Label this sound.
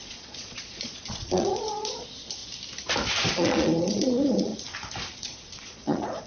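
pets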